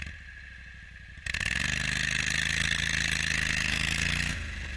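Argo amphibious ATV engine running low, then about one and a half seconds in it speeds up abruptly. It holds a higher steady pitch with a loud hiss over it for about three seconds, then eases back off.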